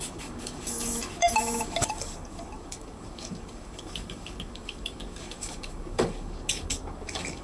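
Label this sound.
clinks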